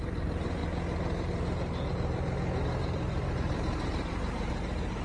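Heavy truck's diesel engine idling steadily, a constant low drone whose lowest tone drops away about three and a half seconds in.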